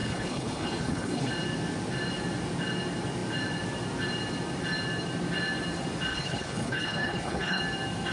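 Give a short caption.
Standing NJ Transit electric train equipment humming in a station.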